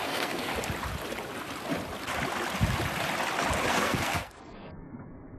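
Sea washing against shore rocks, with wind buffeting the microphone in gusts. About three-quarters of the way through, the sound cuts abruptly to a quieter, duller hiss.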